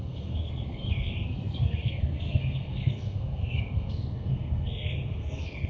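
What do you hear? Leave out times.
Many wild birds chirping and singing together in a dense, unbroken dawn chorus, over a steady low hum.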